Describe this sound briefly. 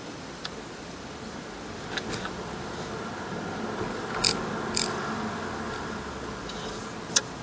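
Car cabin noise picked up by a dash cam's built-in microphone while driving slowly.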